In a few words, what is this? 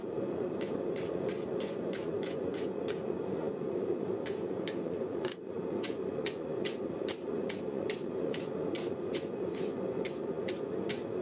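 hammer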